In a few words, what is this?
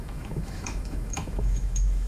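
metal parts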